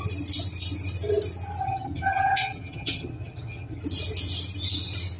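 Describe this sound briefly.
Omelette frying in ghee on a tawa: a low, steady sizzle with fine crackles of the bubbling egg edges.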